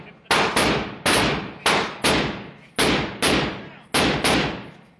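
Rifle fired in quick single shots, about ten in irregular succession, each shot ringing out in a long echo off the walls of an indoor range.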